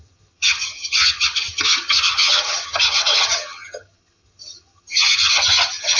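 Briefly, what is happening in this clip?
Pen writing on a paper card: scratchy strokes in short runs, stopping briefly between words.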